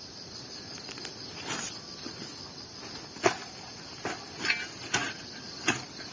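Insects trilling steadily at one high pitch, with a handful of short knocks and scuffs from about a second in, the loudest near the middle, as a long-handled spade is handled, set down and pushed into garden soil among footsteps in rubber boots.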